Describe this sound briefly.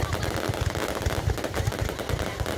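Fireworks display going at full intensity: a dense, rapid, unbroken crackling and banging of many shells bursting at once, over a heavy low rumble.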